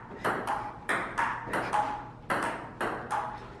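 Table tennis rally: the ball ticking back and forth off the paddles and the table in a quick, steady run of about three hits a second, some with a short ringing ping.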